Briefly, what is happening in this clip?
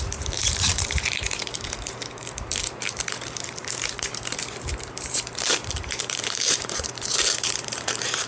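Foil wrapper of a baseball card pack crinkling and tearing as it is pulled open by hand.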